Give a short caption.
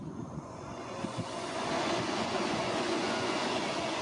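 Queensland Rail New Generation Rollingstock electric multiple unit running past the platform.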